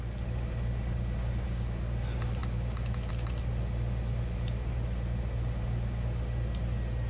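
Small clicks of the SXK SupBox PRO's DNA60 box mod buttons being pressed to step the wattage: a quick run of about seven clicks two to three and a half seconds in, then two single clicks later. Under them runs a steady low hum.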